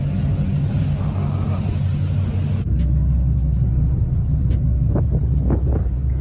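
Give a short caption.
A vehicle engine running steadily.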